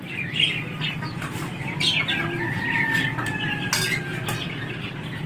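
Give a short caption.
Backyard pet birds, pigeons, ducklings and chickens, giving many short chirps and calls and flapping their wings as they crowd in to feed on scattered rice, over a steady low hum.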